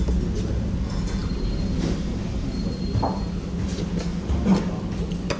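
Steady low hum and rumble of room noise, with a few light clinks of a ceramic soup spoon against a bowl.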